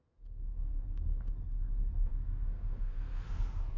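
Car driving, heard from inside the cabin: a steady low engine and road rumble that starts suddenly about half a second in. A rushing hiss swells briefly around three and a half seconds in.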